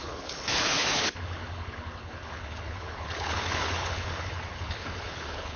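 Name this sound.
sea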